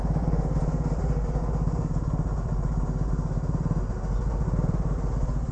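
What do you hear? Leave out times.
A steady low motor-like rumble that swells and eases, with scattered faint clicks.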